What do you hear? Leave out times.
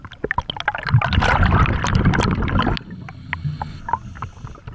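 Scuba diver's regulator exhalations underwater.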